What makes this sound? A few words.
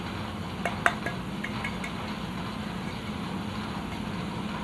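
steel jar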